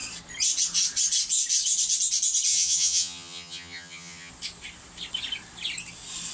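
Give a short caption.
Cockatiel giving short, high chirps at irregular intervals.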